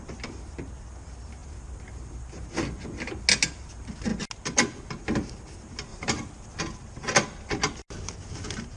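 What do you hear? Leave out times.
Irregular metallic clicks and knocks of a hand tool with a 10 mm socket working the door handle's fixing nuts inside a car door, some in quick clusters, over a steady low hum.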